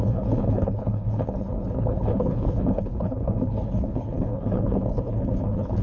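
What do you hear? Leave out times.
Motorcycle engine running steadily at cruising speed, with wind buffeting the microphone and tyre noise on the paving blocks.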